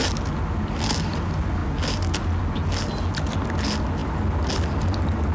Transformacion-Excitado
distorted sound from the original, excited
distorted, noise, experimental